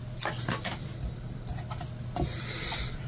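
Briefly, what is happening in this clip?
A notification chime from a device whose Do Not Disturb was left off.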